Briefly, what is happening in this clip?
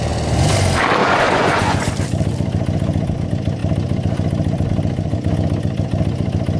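Motorcycle engine running steadily.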